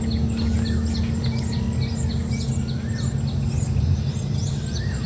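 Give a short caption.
Birds chirping now and then, short single calls that mostly slide up in pitch.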